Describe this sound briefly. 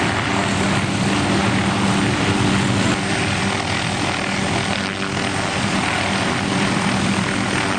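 MD 500-series light turbine helicopter hovering at close range, its turboshaft engine and rotors running with a steady, loud whine and thrum.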